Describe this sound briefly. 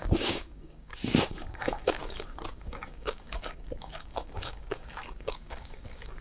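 Close-miked eating of bibim noodles with crunchy vegetable and fruit toppings: crunchy bites and chewing.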